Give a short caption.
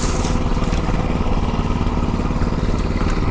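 Small engine running steadily at an even speed, most likely the motor of a small fishing boat.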